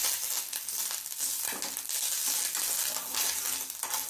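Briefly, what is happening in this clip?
Black nightshade leaves and grated coconut sizzling in ghee in a kadai while a metal spatula stirs them, scraping and clicking against the pan. The greens and coconut are being sautéed until they wilt.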